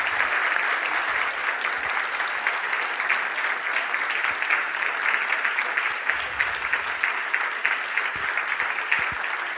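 Audience applauding steadily, many hands clapping at once, easing off a little near the end.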